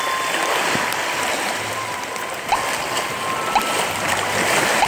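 Sea washing and surging against shore rocks, with wind on the microphone, as a steady rushing noise. Three short sharp chirps stand out in the second half, about a second apart.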